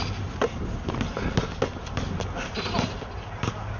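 Basketball bouncing on a concrete court: about half a dozen sharp, irregularly spaced thuds as the ball is dribbled and played, over a low steady hum.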